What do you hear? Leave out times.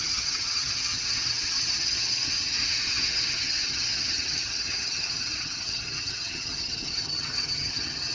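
A steady rushing hiss, like running water, that starts abruptly and holds even, with most of its energy in the upper range.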